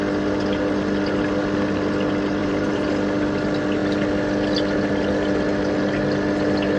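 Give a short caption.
Small pump running with a steady hum while water bubbles and trickles, with faint scattered pops of bubbles.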